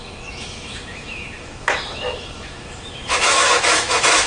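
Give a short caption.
A carrot being grated on a stainless steel box grater.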